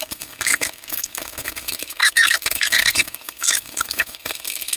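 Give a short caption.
Wrench tightening a bolt through the muffler's rubber support hanger.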